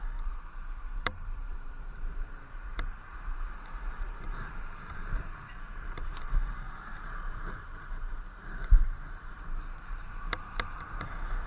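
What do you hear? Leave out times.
Wind rumbling on the microphone over the steady hum of an Inmotion V8 electric unicycle rolling along pavement.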